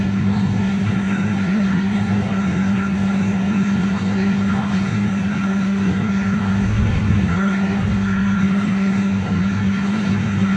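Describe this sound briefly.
Fire engine running steadily at the scene, a constant hum that doesn't change in pitch.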